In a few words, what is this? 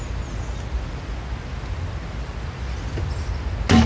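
recurve bow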